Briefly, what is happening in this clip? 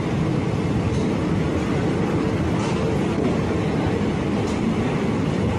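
Konkan Railway passenger train running through a tunnel, heard from inside the coach: a steady, dense rumble of wheels on rail.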